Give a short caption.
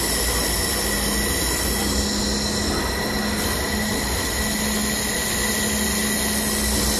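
Hand-held IPG LightWELD XR laser welder with its wire feeder running a continuous-wave weld on stainless exhaust tubing.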